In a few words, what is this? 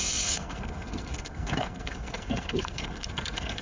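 hiss and tools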